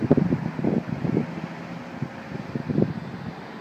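Wind buffeting an iPhone's microphone in irregular low gusts, strongest in the first second and a half and again about three seconds in, over a steady low hum.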